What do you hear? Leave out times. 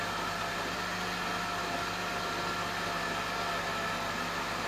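High-speed countertop blender running flat out, blending a smoothie of fruit, leaves, water and ice cubes. Its motor sound is steady.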